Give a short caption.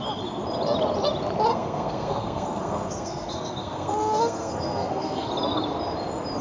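Open-air lakeside ambience: a steady hiss of wind and background noise, with a few faint honking calls from waterfowl.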